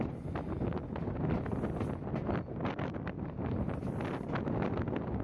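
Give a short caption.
Wind buffeting the microphone held out of an open carriage window of a moving train, over the train's running noise.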